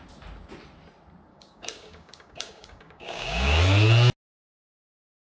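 A random orbital sander fitted with a foam polishing pad starts up on the tabletop about three seconds in. Its motor whine rises in pitch as it spins up, then cuts off suddenly about a second later. Before it there are a few faint clicks and handling knocks.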